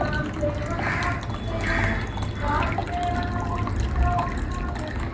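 Small tabletop decorative fountain: water trickling down an artificial rock cascade and dripping into its basin, with many quick, plinking drops.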